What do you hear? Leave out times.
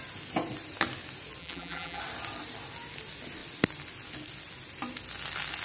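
Rava dosa sizzling steadily in oil on a hot flat griddle (tawa), roasted crisp on one side, with a few sharp clicks of a spatula against the pan as it is lifted and folded.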